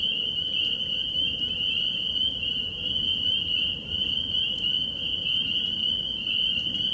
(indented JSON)
{
  "title": "Jet Flies Over Kejimkujik National Park Nova Scotia",
  "latitude": "44.41",
  "longitude": "-65.25",
  "altitude": "100",
  "timezone": "Europe/Berlin"
}